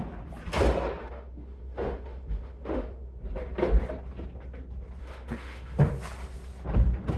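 Household knocks and clunks: fridge and cupboard doors shutting and boxed frozen food being handled, heard as a string of separate thumps, the loudest about a second in and about six seconds in.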